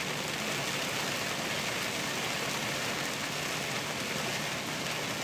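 Heavy wind-driven rain pelting a moving car, mixed with tyre noise on the flooded highway, heard from inside the cabin as a steady, even rush.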